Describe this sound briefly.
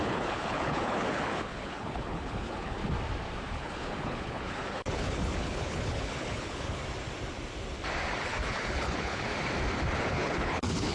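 Small surf waves breaking and washing up the beach, with wind on the microphone; the sound changes abruptly several times.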